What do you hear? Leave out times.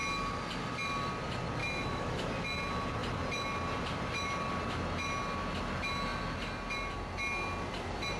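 Coaster F40PHM-2C diesel locomotive running with a steady low rumble and a constant whine. Grade-crossing warning bells ding in a regular rhythm throughout.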